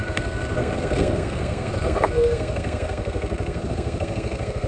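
Single-cylinder engine of a BMW G650 adventure motorcycle running under way on a rough dirt track, heard from on the bike as a rapid, even pulsing. A brief knock comes about two seconds in.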